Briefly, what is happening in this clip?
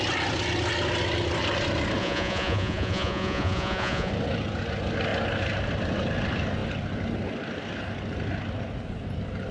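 Antonov An-2's nine-cylinder radial engine, with the smaller engines of three Aero AT-3 light planes, running steadily as the formation flies past.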